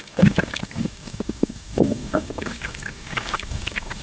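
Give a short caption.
Sea water sloshing and lapping close to the microphone, with irregular small splashes and knocks.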